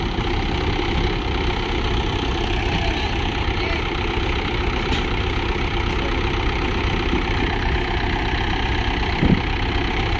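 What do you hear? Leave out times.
Swaraj tractor diesel engine running steadily under heavy load as it drags a loaded trolley through deep sand.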